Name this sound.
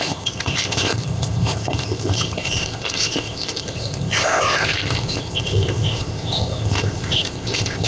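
brick tiles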